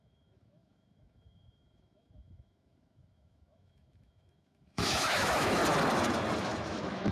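AMW M3000 high-power rocket motor with Super Tiger propellant igniting about five seconds in: a sudden, very loud roar of the launch that holds for a couple of seconds, then starts to fade as the rocket climbs away.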